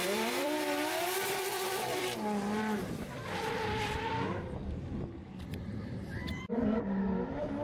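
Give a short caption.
Drift cars sliding in tandem, their engines revving up and down over the hiss and squeal of spinning tyres.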